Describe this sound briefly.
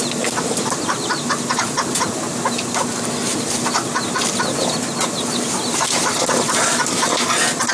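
Hen clucking over and over in short, quick clucks while guarding her chicks.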